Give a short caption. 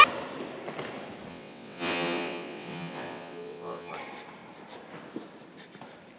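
A group of children cheering and shouting excitedly, many voices at once.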